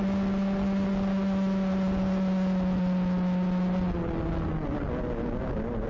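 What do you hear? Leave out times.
Racing kart engine heard onboard at race pace.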